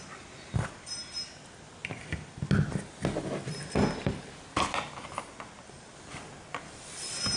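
A series of light knocks and taps as a small brown glass nasal spray bottle and its cardboard box are handled and set down on a table, with a brief rustle about seven seconds in.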